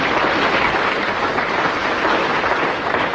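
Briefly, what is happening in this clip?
Audience applauding, a dense patter of clapping that slowly dies down.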